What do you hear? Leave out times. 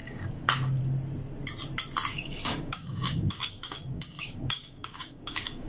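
A metal spoon scraping and clinking against a glass bowl as cooked sago pearls are spooned out into a pot.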